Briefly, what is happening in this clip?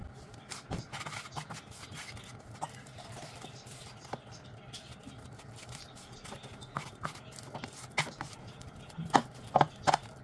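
A spoon stirring and creaming a thick butter mixture in a bowl: soft scraping with irregular sharp clicks as the spoon knocks against the bowl.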